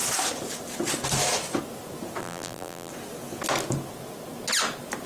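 Handling noises as a laptop is being pried open: a few short clicks and scrapes of a plastic pry pick against the laptop's case, with the laptop shifting on the table. The sharpest clicks come about three and a half and four and a half seconds in.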